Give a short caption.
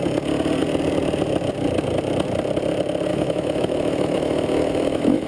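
KTM EXC two-stroke dirt bike engine running at a steady cruising throttle.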